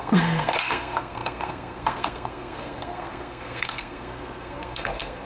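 Hand-tightened white plastic threaded ring of a KitchenAid meat grinder attachment being screwed onto the grinder housing: scattered sharp clicks and short scrapes of plastic threads and parts as it is turned. The ring is seating the food mill's strainer shaft so its spring is fully compressed.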